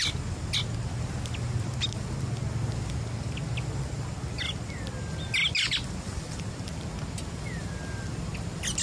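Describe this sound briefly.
Small birds chirping in short, sharp calls, scattered through.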